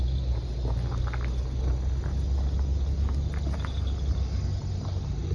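Soft, scattered crunching and rustling of footsteps on dry leaves and gravelly soil as a leashed cat and the person walking it move along, over a low steady rumble.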